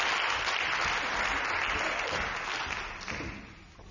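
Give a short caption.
Audience applauding steadily for nearly half a minute.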